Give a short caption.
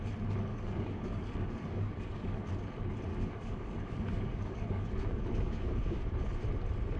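Wind and road noise on a bicycle-mounted action camera during a ride, with a steady low hum underneath.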